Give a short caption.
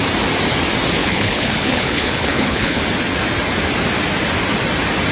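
Waterfall plunging onto rocks and into a pool: a steady rush of falling water.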